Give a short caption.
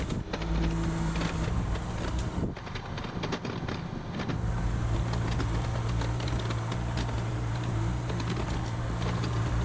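Mini excavator's diesel engine running under work, its low steady note breaking off and returning as the machine travels and moves its arm, over a rough mechanical clatter.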